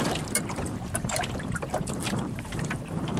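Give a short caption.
Wind rumbling on the microphone and water slapping against a small boat, with scattered knocks and splashes.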